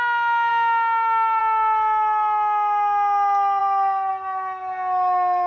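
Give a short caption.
Fire engine's siren winding down in a long, slow fall of pitch.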